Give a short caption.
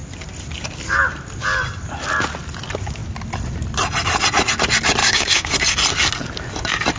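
Knife rasping and sawing through the tough, rough skin and flesh of a giant stingray, with scraping and rubbing as hands work the carcass.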